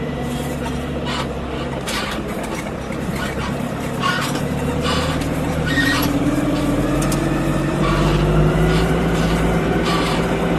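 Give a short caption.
Deutz-Fahr Agroplus 90 F tractor's diesel engine running steadily while the tractor drives.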